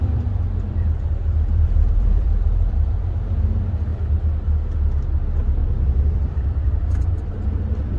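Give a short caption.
Semi truck's diesel engine running at low speed as the truck rolls slowly and turns, heard from inside the cab as a steady low rumble.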